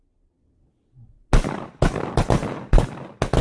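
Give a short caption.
A rapid volley of shotgun blasts at waterfowl.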